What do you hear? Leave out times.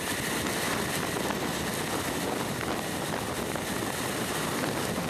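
Steady wind rushing over the microphone of a camera moving along at cycling pace, mixed with rolling road noise.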